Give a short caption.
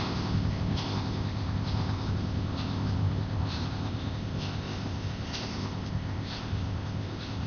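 Freight train of open-top wagons rolling past: a steady rumble and rattle of wagon wheels on rail.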